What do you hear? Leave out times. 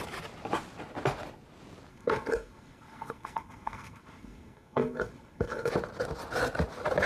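Cardboard packaging being handled: scattered rustles, scrapes and light knocks as a cardboard insert and a small cardboard part are lifted out and set down.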